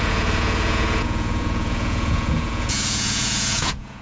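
Engine-driven air compressor running steadily for truck tyre fitting, with a hiss of compressed air lasting about a second near the end.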